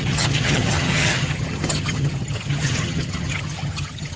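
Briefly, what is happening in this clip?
Wind buffeting the microphone over sea water lapping and splashing against the hull of a small outrigger boat, in washes that come and go, with a few light clicks and knocks from handling the longline.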